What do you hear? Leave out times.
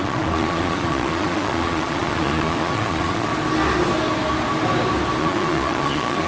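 Steady mechanical hum of running machinery.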